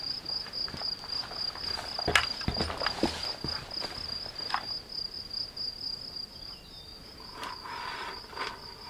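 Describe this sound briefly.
A cricket trilling steadily, a continuous high-pitched pulsing chirp that never stops.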